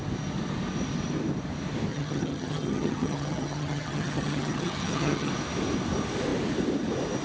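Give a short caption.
Jet engines of a twin rear-engined airliner running on the runway, a steady low rumble.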